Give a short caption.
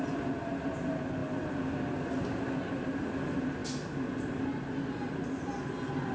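Interior running noise of a Taipei Metro C381 electric train.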